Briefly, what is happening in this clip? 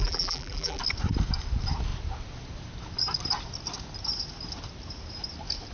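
A large black dog at play with a person on grass.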